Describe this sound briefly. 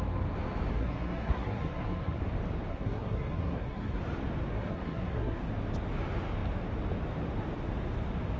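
City street traffic.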